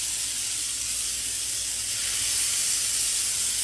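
Yoghurt-marinated chicken skewers sizzling in hot oil on a grill pan, a steady high hiss.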